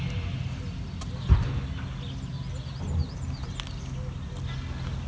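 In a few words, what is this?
bird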